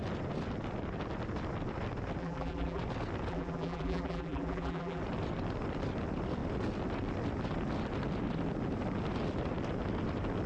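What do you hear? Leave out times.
Wind rushing over the microphone of a camera on a moving Yamaha V Star 1300 cruiser, with the motorcycle's V-twin engine and road noise running underneath. The rush grows gradually louder.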